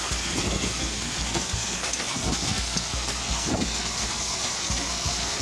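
Heavy rain mixed with hail coming down in a storm: a steady, dense hiss with no let-up.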